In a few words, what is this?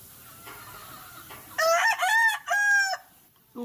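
rooster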